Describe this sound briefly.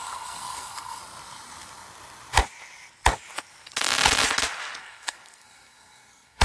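Xplode XP013 F2 firework battery going off.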